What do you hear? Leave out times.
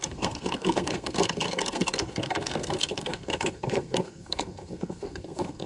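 Plastic canopy hatch of a Pro Boat UL-19 RC boat being fitted onto the hull and pressed into place by hand: scattered clicks, taps and rubbing of plastic.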